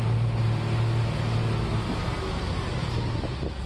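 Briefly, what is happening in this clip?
Caterpillar 12H motor grader's diesel engine running under way, heard from inside the cab as a steady low drone.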